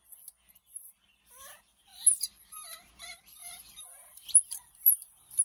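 Baby macaque monkeys crying: a run of short, high, wavering cries about one and a half seconds in. Brief, very high chirps recur throughout.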